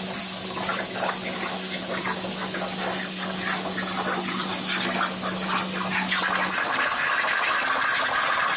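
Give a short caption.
CNC plasma torch cutting 3/16-inch steel plate: a loud, steady hiss of the arc and its air jet.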